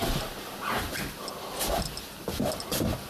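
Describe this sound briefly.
Footsteps and small knocks of a handheld camera being carried through a corridor.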